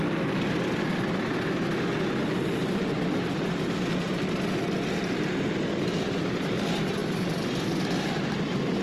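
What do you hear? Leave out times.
A crowd of two-stroke scooter engines, vintage Vespa-style scooters in a slow column, running as they ride past in a loud, steady blend of exhausts.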